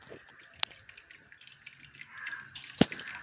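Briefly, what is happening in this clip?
Blended rose apple juice pouring from a blender jar into a tall glass, a faint dribble of thick liquid, with a few light clicks.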